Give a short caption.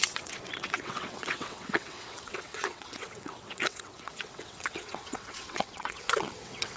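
Pony chewing and crunching pieces of apple, with irregular soft crunches and clicks.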